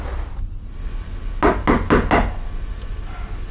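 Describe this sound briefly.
Crickets chirping steadily.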